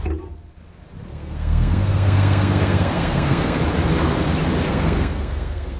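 Narrowboat's diesel engine running with a low steady hum. A loud rush of churning water swells up about two seconds in and eases off near the end, as the boat is pushed about by strong water flow in the lock.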